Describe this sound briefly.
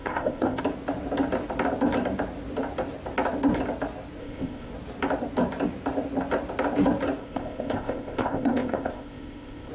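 Treadle-powered vintage sewing machine running: a rapid clatter from the mechanism over a steady hum.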